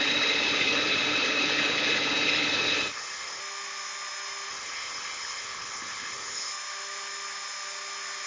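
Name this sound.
belt grinder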